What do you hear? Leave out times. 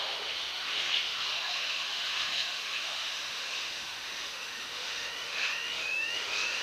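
Royal Air Force Embraer Phenom's twin Pratt & Whitney Canada PW617F turbofans running as the jet touches down and rolls out along the runway: a steady jet hiss and whine.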